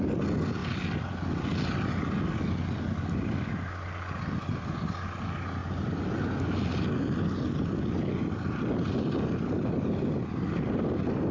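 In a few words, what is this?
diesel engine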